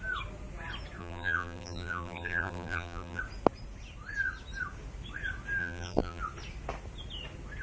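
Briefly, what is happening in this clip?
Caged oriental magpie-robin calling in a quick, continuous run of short squawking notes, with a sharp click now and then.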